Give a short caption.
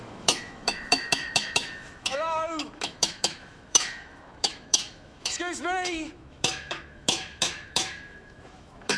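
Metal clanking.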